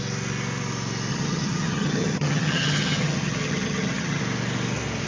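Riding lawn mower's engine running steadily at working speed as it drives over a layer of dry leaves, its collector jammed with leaves so that it fails to pick them up. The engine note fades out near the end.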